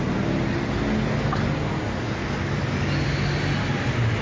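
Street traffic: motor vehicle engines running nearby in a steady low rumble, with a single click about one and a half seconds in.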